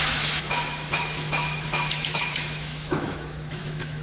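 Hand tools on the flywheel housing bolts of a Komatsu SA6D125 diesel engine: a quick rasping ratchet at first, then a string of sharp metal clicks and clinks with a short ring. A dull knock comes about three seconds in.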